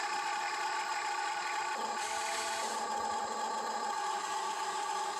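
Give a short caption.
Huina 1592 RC excavator's electric motors and gearboxes whining steadily as the boom, arm and turret are worked.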